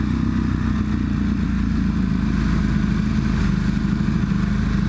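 Sport motorcycle engine running at low, steady revs while the bike rolls slowly through traffic, its pitch creeping up slightly over the first couple of seconds, with a steady rush of wind noise.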